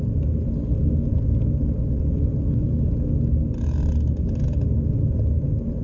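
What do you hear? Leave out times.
Steady low rumble of wind buffeting the microphone and tyre noise from a bicycle rolling over asphalt.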